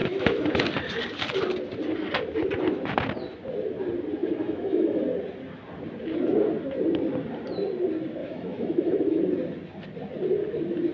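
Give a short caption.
Domestic pigeons cooing repeatedly, low and throaty calls that come and go all through.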